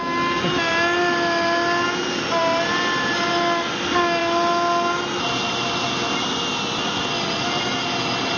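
Shapeoko Pro CNC router's spindle cutting a hardwood block with an upcut bit: a steady whine whose pitch steps a few times as it cuts, turning hissier about halfway through.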